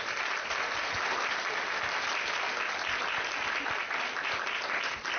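Audience applauding, many hands clapping steadily and then fading out near the end.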